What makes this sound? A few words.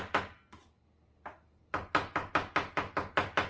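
knife chopping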